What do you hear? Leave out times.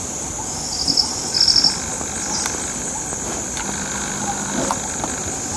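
Insects calling.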